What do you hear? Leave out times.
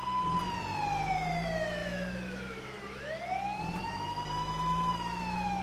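A wailing emergency siren.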